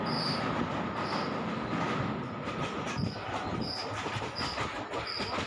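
Passenger train running at speed over a steel truss bridge, heard from inside the coach at an open barred window: a dense rumble and clatter of wheels on rail, with a thin steady whine over the first half and short high squeaks repeating less than a second apart.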